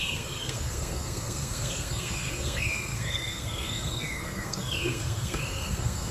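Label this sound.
bird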